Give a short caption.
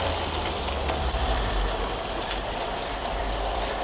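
N gauge model tank locomotive running along the track hauling tank wagons: a steady whirring rumble from its motor and wheels on the rails, with scattered light clicks.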